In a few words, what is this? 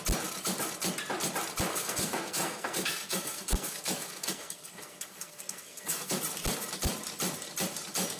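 power hammer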